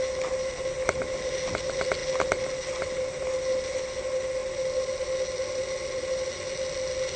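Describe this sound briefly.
A steady hum held at one pitch.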